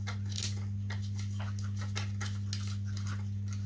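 Small faint clicks and scratches of fingers handling a model autogyro's rotor blade at the rotor head and threading a locking nut onto its bolt, with one sharper click about half a second in, over a steady low hum.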